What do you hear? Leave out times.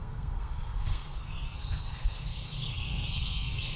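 Woodland songbirds singing, several overlapping songs with quick chirps and rapid trills, over a low rumble.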